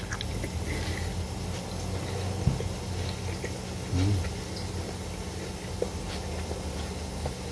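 A man biting into a burger and chewing it with his mouth closed: faint wet chewing and mouth clicks over a steady low hum, with one short low hum from his voice about three and a half seconds in.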